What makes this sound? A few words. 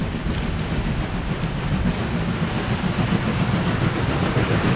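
steam train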